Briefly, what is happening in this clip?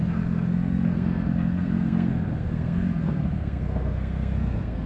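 Dirt bike engine running at a steady pace while riding a gravel track.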